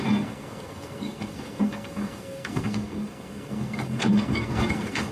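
Excavator bucket dropping rocks and soil into a steel dump-truck bed, with a series of irregular clanks and knocks as stones hit the bed. Under them the excavator's diesel engine runs with a steady hum.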